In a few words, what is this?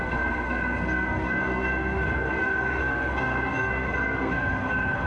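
crossing bell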